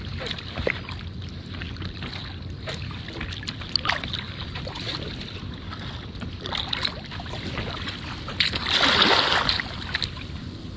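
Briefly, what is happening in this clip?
Kayak paddling on calm water: water splashing and dripping from the paddle and lapping against the plastic hull at irregular moments, over a steady low rumble of wind on the microphone.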